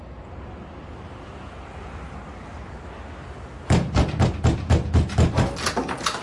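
A low steady rumble, then about four seconds in a quick run of loud knocks on a door, about five a second, lasting about two and a half seconds.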